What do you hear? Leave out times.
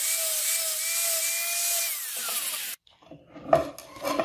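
Angle grinder grinding down the cast brass guard of a chopper.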